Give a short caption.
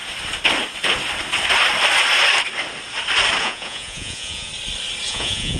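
Fire hose nozzle spraying a stream of water onto burning debris: a loud, steady rushing hiss.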